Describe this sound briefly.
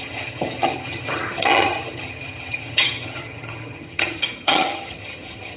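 Wooden rolling pin rolling and rubbing over dough on a round wooden board, with four sharp wooden knocks as the pin is set down and pushed.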